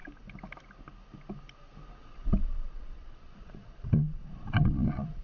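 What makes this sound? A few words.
water splashing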